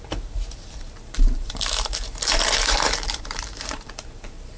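A baseball card pack's wrapper being torn open and crinkled, a burst of crackling and tearing from about one and a half seconds in to about three seconds in, loudest around two and a half seconds, with lighter rustling around it.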